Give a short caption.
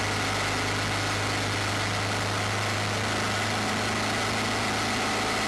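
Motorcycle engine running steadily at cruising speed, mixed with wind and road noise on a camera mounted beside the front wheel. Loud and even throughout, with no change in engine pitch.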